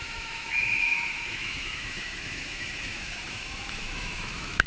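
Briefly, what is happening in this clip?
Waterfall water pouring down onto a lazy-river tube rider: a steady splashing hiss.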